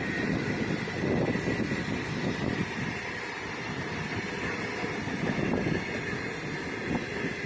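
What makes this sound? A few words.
train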